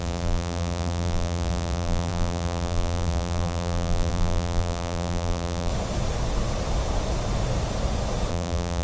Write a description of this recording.
3 minute recording of my back garden recorded on a Yamaha Pocketrak